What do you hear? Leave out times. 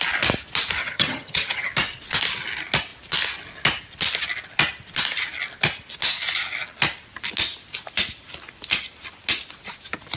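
Plastic polymer banknotes crackling and snapping as a cat digs its nose and paws into a pile of them.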